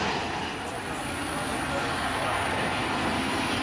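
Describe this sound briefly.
Jet engines of Lion Air Boeing 737s (CFM56 turbofans) passing low on landing approach.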